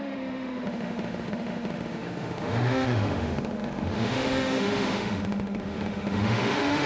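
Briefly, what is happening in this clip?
The VolJet VT10G VTOL drone's DLE 60 two-stroke gasoline engine and propeller, heard from the ground as the aircraft flies overhead.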